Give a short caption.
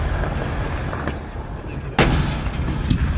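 Fireworks display.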